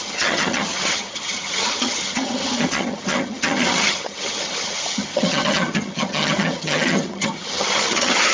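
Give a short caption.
Split firewood being stacked into a small metal wood stove: a string of separate knocks and clatters of log against log and against the metal firebox, with rustling between them.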